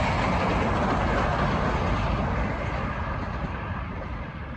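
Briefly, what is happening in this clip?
Union Pacific freight train rumbling away into the distance.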